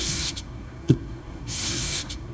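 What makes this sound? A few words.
sandpaper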